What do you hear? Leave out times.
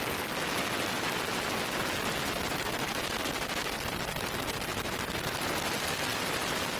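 Bell 206 JetRanger-type helicopter in flight, its rotor and turbine making a steady, even noise as heard on board during the climb-out after take-off, with wind rushing over the microphone.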